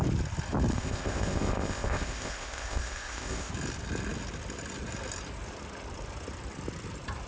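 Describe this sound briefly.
Wind buffeting the microphone of a camera on a moving bicycle, over the bike's tyre and road noise.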